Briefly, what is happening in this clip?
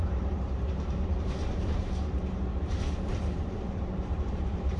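Scania L94UB single-deck bus heard from inside the saloon while under way.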